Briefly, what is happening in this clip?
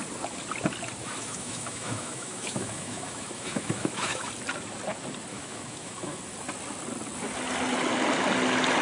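Lake water sloshing and small knocks as a plastic barrel boat is pushed through the shallows and boarded.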